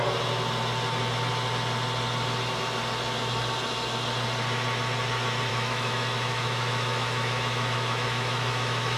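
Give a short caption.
Metal lathe running steadily while turning an aluminum blank, its tool fed by hand into the work to cut a shoulder: a constant motor hum with the hiss of the cut.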